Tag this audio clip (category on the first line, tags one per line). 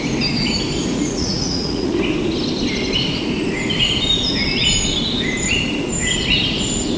Soundscapes > Nature
alice-holt-forest
Dendrophone
modified-soundscape
sound-installation
soundscape